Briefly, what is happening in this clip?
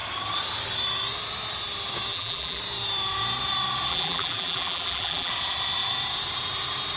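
E-flite Blade CP electric RC helicopter in flight.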